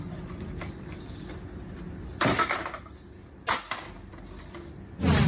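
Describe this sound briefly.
Hammer blows smashing a child's cat coin bank, its plastic mechanism inside a cardboard box, on a stone tile floor.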